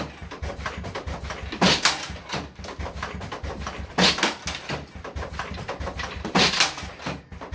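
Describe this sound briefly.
Automatic stretcher-bar frame assembly machine (MHP VPLUG) cycling.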